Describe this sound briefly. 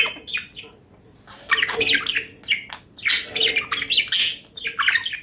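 Budgerigars chattering.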